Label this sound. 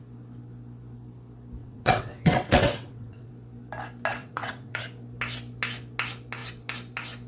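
fork scraping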